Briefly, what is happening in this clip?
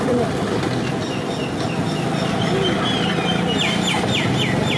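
Outdoor ambience: a steady low rumble of a motor vehicle's engine.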